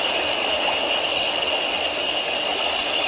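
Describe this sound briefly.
Dusk chorus of insects at a riverside, a steady high-pitched trill.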